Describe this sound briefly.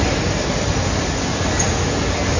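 Steady rumbling background noise of a railway station platform, with no distinct knocks or announcements.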